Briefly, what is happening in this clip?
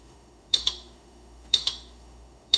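Teenage Engineering PO-24 Office pocket drum machine playing a looped beat through a small portable speaker.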